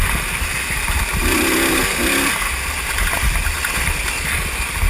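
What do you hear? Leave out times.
Heavy wind buffeting and rumble on a helmet-mounted camera's microphone while riding a dirt bike over a rough trail, with knocks from bumps. The bike's engine is faint under the wind, its pitch rising and falling briefly a few times as it revs.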